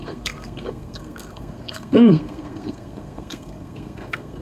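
Close-mouthed chewing of a sauce-soaked fried chicken sandwich: soft wet mouth clicks and smacks, with one short hummed sound of the voice about two seconds in.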